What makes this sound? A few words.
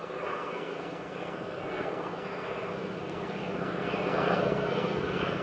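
propeller aircraft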